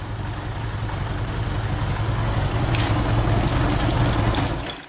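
Honda Gold Wing GL1100 flat-four engine idling steadily, warm with the choke off. Near the end it is switched off and the sound cuts off suddenly.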